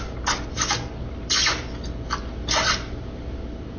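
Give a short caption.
A person slurping noodles.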